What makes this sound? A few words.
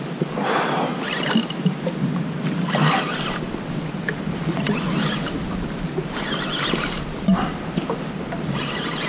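water lapping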